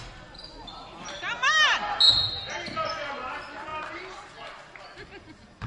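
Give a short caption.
Basketball being dribbled on a hardwood gym floor.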